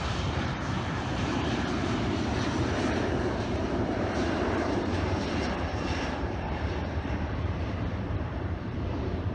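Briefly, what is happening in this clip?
Southwest Boeing 737's twin jet engines at takeoff power during the takeoff roll.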